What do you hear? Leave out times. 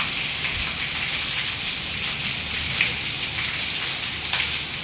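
Heavy rain mixed with hail pelting a wet concrete floor and ledge: a dense, steady hiss scattered with many small sharp ticks.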